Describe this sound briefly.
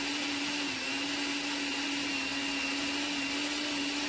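Countertop blender's motor running steadily at one even pitch, blending a creamy drink in its glass jar.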